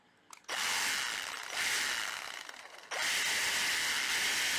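Small cordless reciprocating saw on a 10.8–12 V triangular battery pack, running free with no workpiece. It starts about a second in, and its speed eases off and picks up again on the variable trigger. From about three seconds in it runs steadily at full speed.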